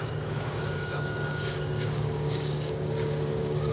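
Electric motors and gearboxes of RC scale crawler trucks whining steadily as they climb a dirt bank, with a higher-pitched whine growing louder from about halfway.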